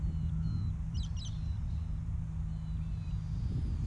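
Low rumble of wind on the microphone under a steady low hum that stops near the end, with a quick run of bird chirps a little over a second in.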